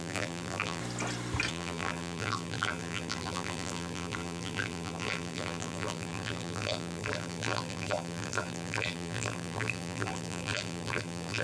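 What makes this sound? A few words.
air bubbler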